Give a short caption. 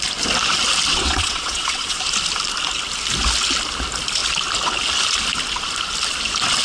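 Choppy sea water splashing and trickling around a sea kayak's hull and deck as it is paddled into waves, with irregular louder splashes.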